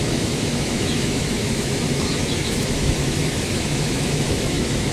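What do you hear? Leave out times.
Steady outdoor background noise with a constant low hum, unchanging throughout.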